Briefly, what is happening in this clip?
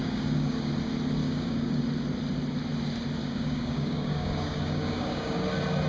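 Outboard motors of fishing boats running at high speed as boats go by one after another.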